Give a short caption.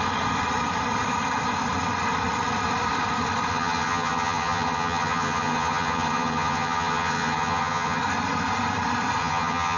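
Antique brass-tank pressure stove running on petrol, its vaporising burner at full flame making a steady rushing noise.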